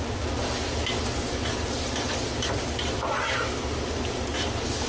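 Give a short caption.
A spoon stirring sautéing onion, bell pepper and celery in a pot, with the vegetables sizzling softly in oil and chicken drippings. A few short, louder scrapes of the spoon against the pot are spread through it.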